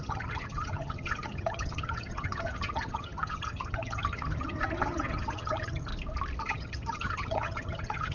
Lithuania, Utena, evening at the dripping tube
dripping tube in the fields, hungry cow, tractors and towns hum in the distance
8 November 2011